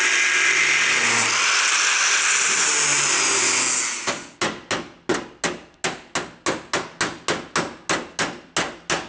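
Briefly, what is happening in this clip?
Angle grinder grinding through the weld that holds a steel hinge on a truck door.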